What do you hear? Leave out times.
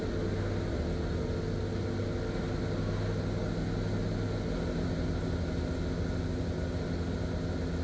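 1970 Chevy C50 dump truck's engine running steadily at road speed, heard from inside the cab as a low drone.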